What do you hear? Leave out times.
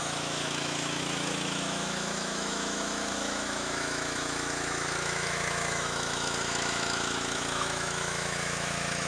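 Simpson pressure washer's Honda GCV190 single-cylinder engine running steadily under load, with the hiss of high-pressure water spraying from a Ryobi water broom onto concrete.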